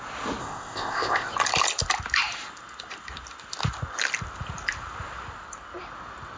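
Soup being ladled from a metal cauldron into a ceramic bowl: liquid splashing and dripping, with the metal ladle clicking against pot and bowl, loudest about one and a half seconds in.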